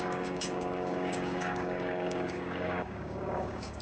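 A steady mechanical drone with a strong, even pitched hum, switching abruptly to a lower, quieter hum about three seconds in, with a few light clicks over it.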